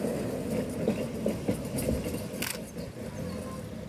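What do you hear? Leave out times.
Vintage electric tram passing close by: steel wheels rumbling and clattering on the rails, with high thin wheel squeals early on as it comes round the curve.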